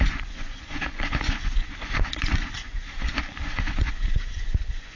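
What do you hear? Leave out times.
Mountain bike rolling along a dirt trail.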